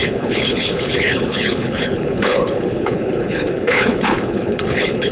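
A dosa cooking on a hot iron griddle: a steady hiss with scattered metallic clinks and scrapes. Near the end, a metal spatula scrapes across the iron as it slides under the dosa to fold it.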